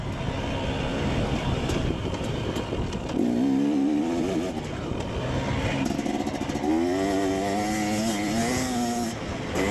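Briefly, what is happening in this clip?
KTM 250 dirt bike engine being ridden hard, its pitch climbing in several runs and dropping back between them as the throttle is opened and closed, over a constant rough noise.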